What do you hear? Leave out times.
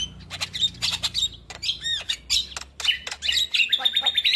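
Javan myna singing in full voice: a fast, varied run of whistles, harsh squawks and rapid clicking notes.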